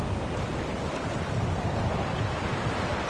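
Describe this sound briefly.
Surf breaking and washing up a beach, with wind buffeting the microphone.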